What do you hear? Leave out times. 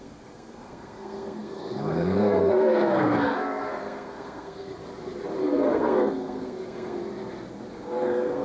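NASCAR Winston Cup stock cars' V8 engines at racing speed, two cars running nose to tail through a road course.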